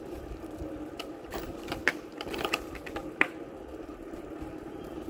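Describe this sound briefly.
A bicycle rolling along a concrete path with a steady rolling hum. A few sharp knocks and rattles come as it goes over bumps and joints in the pavement.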